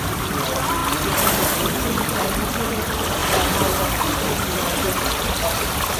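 Water splashing and sloshing in an indoor swimming pool as a person moves through it, a steady noisy wash with the echo of the pool hall.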